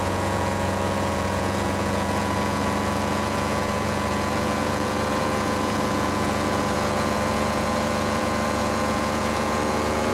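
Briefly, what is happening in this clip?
Paramotor engine and propeller running steadily in flight, a loud drone.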